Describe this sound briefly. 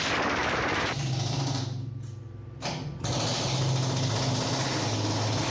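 Chipping hammer breaking hardened concrete inside a transit mixer's steel drum.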